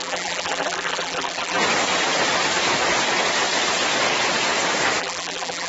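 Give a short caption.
Steady rain falling, a faint even patter with the odd single louder drop.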